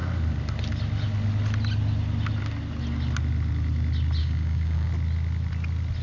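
A steady low mechanical hum, with a short falling glide right at the start and scattered light clicks and crackles.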